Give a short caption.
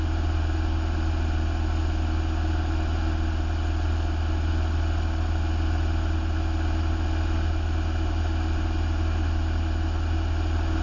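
Piston engine and propeller of a single-engine light aircraft running steadily in flight, heard inside the cockpit: a loud, even low drone with a steady hum above it.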